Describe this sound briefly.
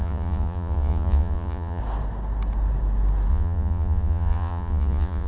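Inside the cabin of a 2005 BMW E46 M3, its straight-six with aftermarket headers and Corsa exhaust drones at steady, low revs while cruising, under road and tyre noise.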